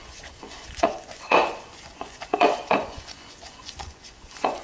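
A few light knocks and taps of a ceramic pie dish on a stone countertop as a pie crust is pressed into it by hand. The clearest knock comes about one and a half seconds in, with a couple more close together a little later.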